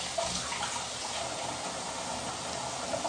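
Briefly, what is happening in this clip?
Kitchen faucet running steadily into a sink while hands are washed under it, with a few small splashes.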